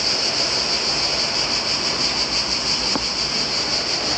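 Upholstery spot-cleaner's suction motor running steadily with a high whine, drawing air through the nozzle. A single small click about three seconds in.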